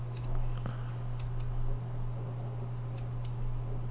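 A few scattered keystrokes on a computer keyboard, single sharp clicks spaced irregularly, over a steady low hum.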